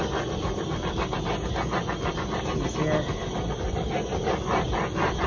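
A handheld torch's flame hissing steadily with a fast, even flutter as it is passed over wet acrylic paint to heat it and bring up cells.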